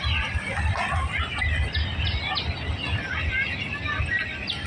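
A chorus of small birds chirping and calling, many short chirps and quick falling notes overlapping, over a low uneven rumble. A single sharp click about a second in.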